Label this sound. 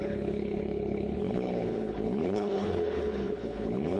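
car exhaust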